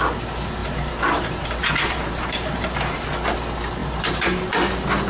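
Light clicks and ticks of thin wire leads being handled and worked into the small screw terminals of a plastic alarm panel, over a low steady hum. The sharpest click comes about four and a half seconds in.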